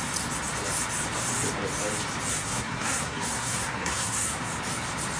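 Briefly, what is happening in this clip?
Drawing strokes on paper pinned to a wall: repeated quick scratching and rubbing as the hair is shaded in.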